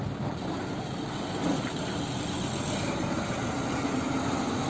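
Engine of a heavy three-axle flatbed truck running as it pulls across and drives past, growing slightly louder.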